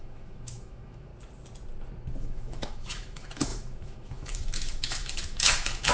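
Foil wrapper of a football trading-card pack crinkling as it is handled and torn open, with a few sharp crackles at first and the loudest crinkling about five to six seconds in.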